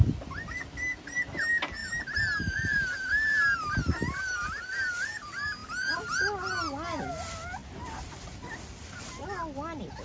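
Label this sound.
puppy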